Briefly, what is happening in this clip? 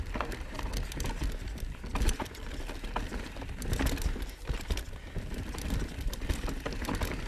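Knolly Fugitive mountain bike clattering down a rough dirt trail at speed: a dense, irregular run of knocks and clicks from the tyres, frame and drivetrain over roots and rocks, over a constant low rumble.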